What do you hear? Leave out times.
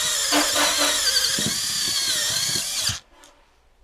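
Makute brushed-motor cordless drill driving a long spiral auger bit through a hard wooden block, its motor whining steadily under load.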